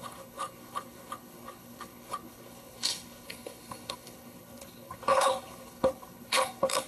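Handling noise: a few faint ticks, then a cluster of four or five sharp knocks and clicks between about five and six and a half seconds in.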